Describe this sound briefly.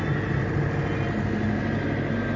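Generator set running steadily inside its soundproof canopy, a steady low hum: a Mitsubishi 120 PS engine driving a 50 kVA alternator.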